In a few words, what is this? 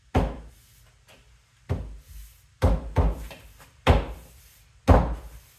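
wood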